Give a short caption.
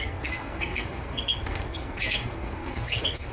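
European goldfinch of the parva race singing in a cage.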